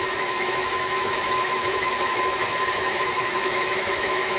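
KitchenAid stand mixer running steadily as it creams butter and sugar: a constant motor whine over a low hum, with no change in speed.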